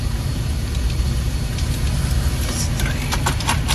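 Car engine idling in stopped traffic, heard from inside the cabin as a low steady rumble. A few faint clicks come near the end.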